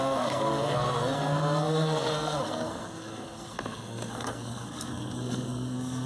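Radio-controlled model boat's motor whining as it runs on the water, its pitch wavering up and down with the throttle. About two and a half seconds in it drops quieter and settles into a steady lower hum, with two short clicks soon after.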